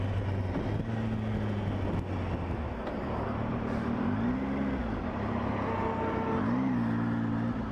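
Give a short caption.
Motorcycle engine with heavy wind rush, heard from the rider's seat while riding: steady cruising.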